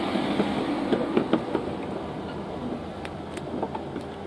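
Steady background rumble that slowly fades, with a few light clicks.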